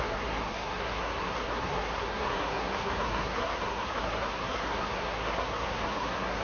杉福生態園區, Hsiao Liouciou Island - the waves
Waterfront Park, sound of the waves
Zoom H2n MS +XY
Pingtung County, Liuqiu Township, 肚仔坪路2號, November 2014